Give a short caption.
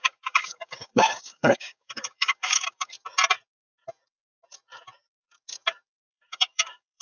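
Small metal clicks and rattles of a bolt being fitted by hand into a metal bed-frame rail and leg joint.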